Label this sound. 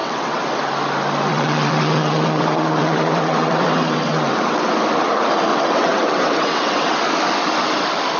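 outdoor ambience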